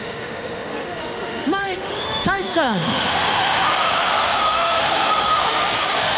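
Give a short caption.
Arena crowd noise at a boxing match: a steady din of cheering and shouting.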